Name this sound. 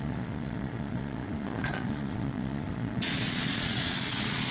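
spray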